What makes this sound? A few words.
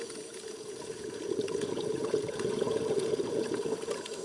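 scuba bubbles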